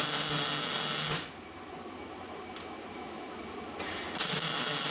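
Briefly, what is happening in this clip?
Wire-feed welder laying stitch welds to join a new 11-gauge steel plate to a truck frame.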